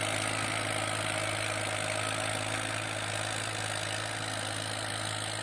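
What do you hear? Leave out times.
Tractor engine running steadily under load while pulling a rotary tiller through the soil.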